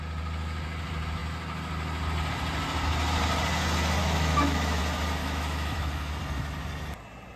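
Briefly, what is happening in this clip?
Heavy diesel semi-trailer trucks (prime movers) driving past with their engines running.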